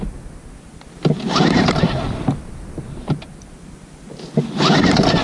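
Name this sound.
outboard motor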